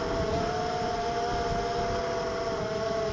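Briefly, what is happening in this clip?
Motors and propellers of an RCTimer Argonaut hexacopter whining as heard through its onboard camera.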